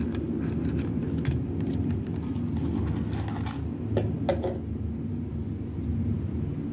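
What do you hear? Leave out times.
Plastic toy tea set pieces clicking and clattering as they are handled: toy spoons lifted out of plastic cups and cups and teapot knocked against each other, in many short, separate taps. A steady low hum runs underneath.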